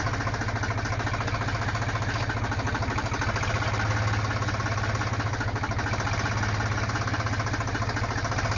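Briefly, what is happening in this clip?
Tractor diesel engine running steadily while powering a homemade PTO-driven earth auger as it drills into the soil.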